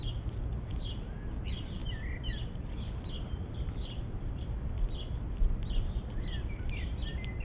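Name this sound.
bird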